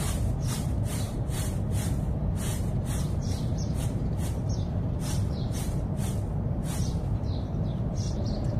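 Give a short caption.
Flour being sifted by hand through a large round sieve.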